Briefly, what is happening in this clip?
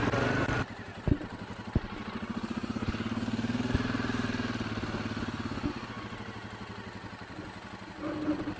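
Suzuki KingQuad 750 ATV's single-cylinder engine running at low speed as the quad rolls along a dirt track, its note swelling and easing a little.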